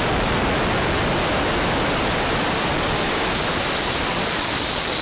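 Mass release of jet balloons by a stadium crowd: a loud, dense hiss of air rushing out of thousands of balloons at once, with a high whistle running through it.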